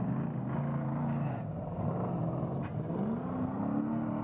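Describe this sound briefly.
Engines of GAZ-51 and GAZ-53 autocross race trucks revving hard under load on a dirt track, the pitch rising and falling as they accelerate and shift.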